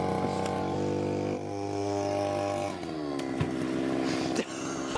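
Belarus BK52 petrol string trimmer's two-stroke engine running under load as the outboard motor of a homemade inner-tube boat. Its pitch shifts several times as the throttle is worked.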